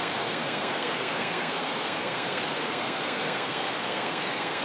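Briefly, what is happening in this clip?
Broad stepped waterfall in heavy flow, swollen by recent heavy rain, making a steady, even rush of falling water with no let-up.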